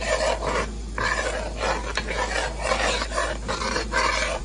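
A spoon stirring and scraping through a thick, creamy curry gravy in a pan, in even strokes about two to three a second, with one sharp click of the spoon against the pan about two seconds in.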